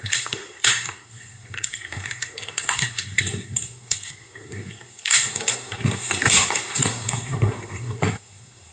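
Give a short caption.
Irregular clicks, taps and knocks from a small circuit board with its transformer and wires being handled and set down on a workbench.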